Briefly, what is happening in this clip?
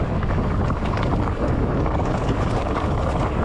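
Wind rushing over a helmet or body-mounted action camera's microphone while riding a mountain bike along a dirt trail, with scattered knocks and rattles from the bike.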